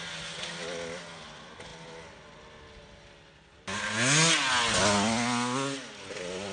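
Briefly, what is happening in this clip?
Dirt bike engine accelerating hard through the gears, its pitch climbing and dropping with each shift.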